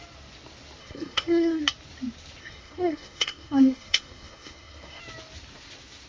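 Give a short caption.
A series of short animal calls, several of them falling in pitch, with a few sharp clicks in between.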